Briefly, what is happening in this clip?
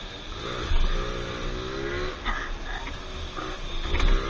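50cc two-stroke scooter engine (MBK Booster with a Polini 50 kit) under way, dropping off and picking up again.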